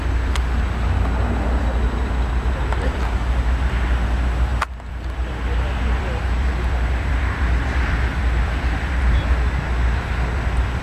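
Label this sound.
ambient noise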